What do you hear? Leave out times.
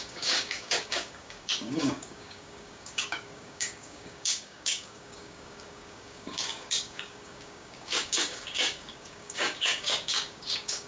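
Boiled Dungeness crab shell being cracked and pried apart with a hand crab-cracking tool: irregular sharp cracks and clicks, some in quick clusters of several.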